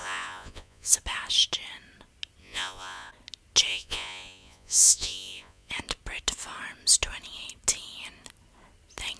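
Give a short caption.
A woman whispering softly in short phrases, with small clicks between them.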